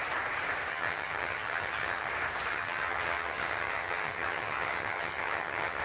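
Audience applauding in a steady, unbroken ovation.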